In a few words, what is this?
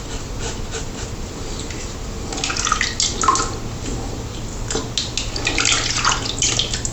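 water splashing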